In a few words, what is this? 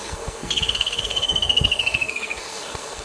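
animal call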